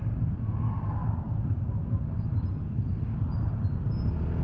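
Motorcycle riding at low speed in street traffic: engine running under a loud, fluttering rumble of wind on the camera microphone.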